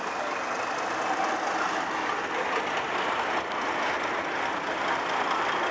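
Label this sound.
diesel locomotive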